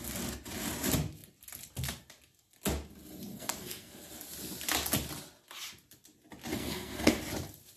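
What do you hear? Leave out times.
A cardboard box being opened and unpacked by hand: flaps pulled open, a paper manual and a foam packing insert rustling and scraping against the cardboard in irregular bursts.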